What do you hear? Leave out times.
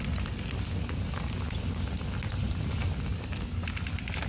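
Wood campfire crackling, with scattered sharp pops over a steady low rumble.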